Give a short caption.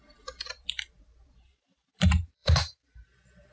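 Computer keyboard keys clicking.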